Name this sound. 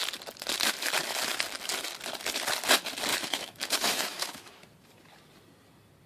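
plastic bag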